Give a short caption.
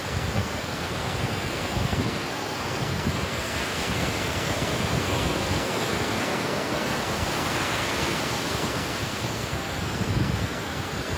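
Ocean surf washing onto a sandy beach, a steady roar of breaking waves, with wind buffeting the microphone in uneven gusts.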